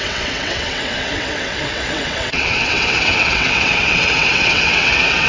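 Steam hissing steadily from a 15-inch-gauge Romney, Hythe and Dymchurch Railway steam locomotive as it vents steam. The hiss turns suddenly louder and sharper about two seconds in.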